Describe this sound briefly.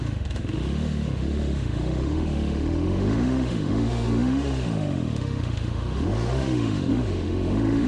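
Enduro motorcycle engine running hard, its revs rising and falling again and again as the throttle is opened and closed.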